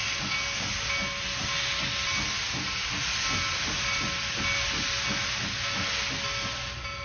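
Reading T-1 class 4-8-4 steam locomotive 2102 starting away with its cylinder cocks open: a loud steady steam hiss over low exhaust chuffs about three a second. The hiss falls away about six and a half seconds in.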